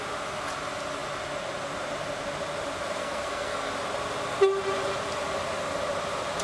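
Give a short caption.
Ex-NS class 1600 electric locomotive rolling slowly past with a steady hum.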